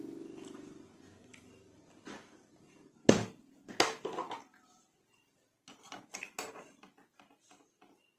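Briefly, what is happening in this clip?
Kitchen utensil clatter.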